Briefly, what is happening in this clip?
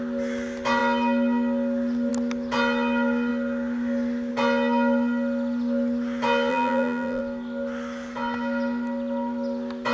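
The bell of St John the Apostle church in Knyszyn ringing for noon.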